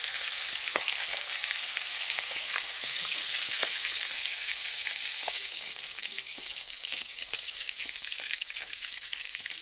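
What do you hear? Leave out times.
Fish steaks frying in hot mustard oil in an iron kadai.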